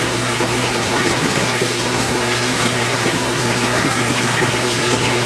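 Steady rush of running water from aquarium filtration, over a steady low hum.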